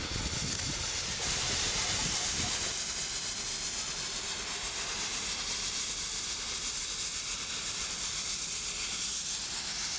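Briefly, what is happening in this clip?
HG 3/4 rack steam locomotive working uphill at a distance, a steady hiss of steam and exhaust.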